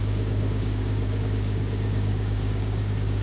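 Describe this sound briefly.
Boat engine running steadily.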